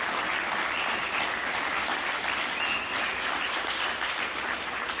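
Crowd applause, many people clapping together, which begins dying away near the end.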